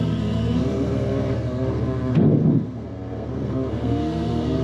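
Chainsaws running and cutting firewood, their engine pitch rising and falling as they work under load. A sharp knock comes about two and a half seconds in, and the saws drop lower for a moment before picking up again.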